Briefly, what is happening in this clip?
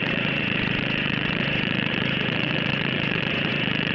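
OS 70 Surpass four-stroke glow (nitro) engine on a model plane running steadily at an unchanging speed, loud and even throughout.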